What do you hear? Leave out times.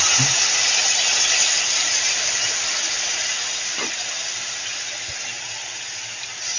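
Water added to a hot pan of oil-fried spices, sizzling and hissing loudly.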